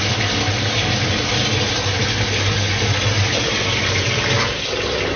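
Water running steadily from a bathtub spout into a tiled tub-shower, with water also spraying from the overhead shower head while the tub spout is on, which the plumber takes for a faulty diverter. The low part of the rush drops away about five seconds in.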